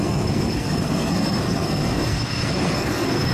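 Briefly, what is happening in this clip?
Airport apron noise: a continuous rushing rumble with a thin, steady high-pitched whine over it, as from aircraft or ground machinery running nearby.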